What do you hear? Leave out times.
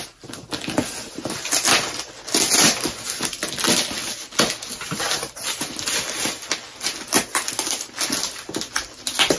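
Cardboard box being cut and torn open by hand: irregular scraping, tearing and crinkling of the packaging.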